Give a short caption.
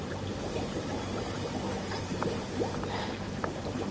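Steady sound of running water in a tank of tiger shrimp postlarvae, with a low steady hum underneath and a few faint ticks.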